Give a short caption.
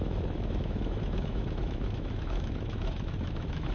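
Twin Pratt & Whitney R-985 Wasp Junior radial engines of a Lockheed Electra 10A running steadily with propellers turning, a loud, deep rumble.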